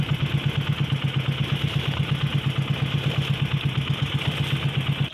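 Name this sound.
boat engine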